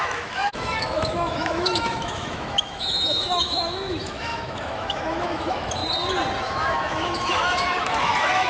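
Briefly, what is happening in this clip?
Basketball game in a large, echoing hall: a ball bouncing on the wooden court and sneakers squeaking, over scattered voices of players and spectators.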